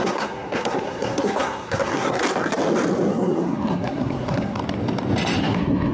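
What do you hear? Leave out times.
Skateboard wheels rolling on concrete, broken by sharp clacks of the board's tail and wheels hitting the ground.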